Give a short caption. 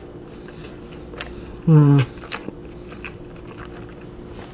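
Close-miked mouth sounds of a person chewing a cheeseburger: many small wet clicks and smacks.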